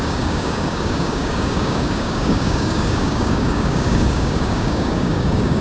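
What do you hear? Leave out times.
Ocean surf breaking and washing over a rocky shore: a steady, even rush of waves.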